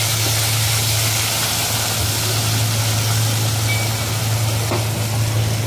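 Ginger, garlic and green chilli paste sizzling in hot oil with cumin and asafoetida in a steel kadhai, the sizzle slowly dying down as the watery paste fries.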